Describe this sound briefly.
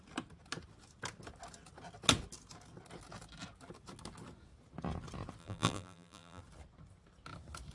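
Irregular clicks, knocks and scraping of a wood-grain dash trim plate being worked loose by hand from around a cassette head unit.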